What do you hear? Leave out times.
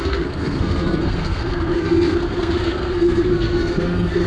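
Steady rumble of a bicycle ride on the road, with wind and tyre noise and a steady hum.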